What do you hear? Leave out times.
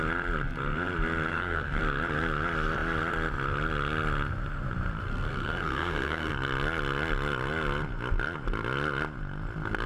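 2007 Honda CRF450 single-cylinder four-stroke engine driving a grass racing kart flat out, its pitch rising and falling again and again as the driver accelerates out of corners and lifts into them.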